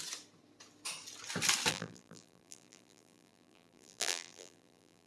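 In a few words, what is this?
aluminium foil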